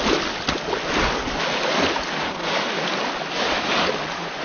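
Muddy pond water splashing and sloshing in irregular surges as several people wade through it and work their hands and nets in the shallows.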